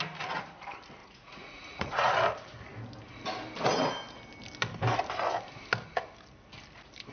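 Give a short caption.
Wooden spoon stirring thick tomato sauce in a cast-iron Dutch oven, scraping through the sauce with irregular sharp knocks against the pot.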